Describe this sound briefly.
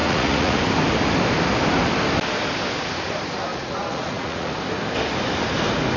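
Ocean surf breaking on a beach: a steady rush of wave noise with no distinct events.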